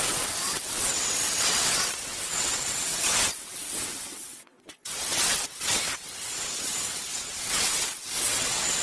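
Small angle grinder with a thin cutting disc cutting through an air conditioner's copper pipes, a high whine that sinks a little in pitch as the disc bites, with the hiss of the cut. The cutting stops for a moment about four and a half seconds in, then starts again on the next pipe.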